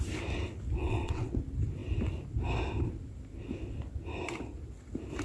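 A hiker panting hard from the exertion of a steep uphill climb, heavy breaths coming about once a second. A low rumble runs underneath.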